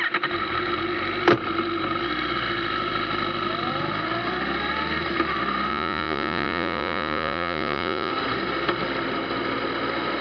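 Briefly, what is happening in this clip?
Kawasaki ZZR1400's inline-four engine running while the motorcycle is ridden, a steady engine note whose pitch drifts slowly up and down with the throttle.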